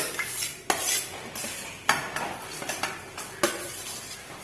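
Steel spoon scraping roasted grated coconut masala off a steel plate into a steel mixer-grinder jar, with a few sharp metal clinks of spoon against plate and jar.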